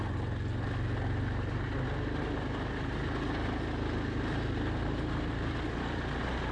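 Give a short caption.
Motorcycle engine running steadily at low speed while the bike rides a rough dirt track.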